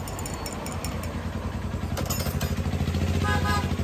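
A vehicle engine running close by, its low, even pulsing getting steadily louder.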